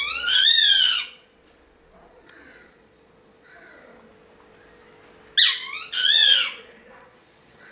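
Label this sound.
raptor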